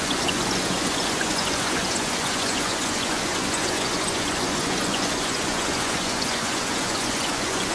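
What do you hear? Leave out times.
Steady rain falling.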